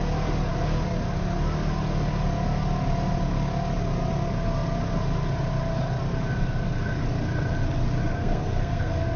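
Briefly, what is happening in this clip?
Polaris RZR 1000 side-by-side engine running steadily under way on the trail, with a steady whine over the engine note.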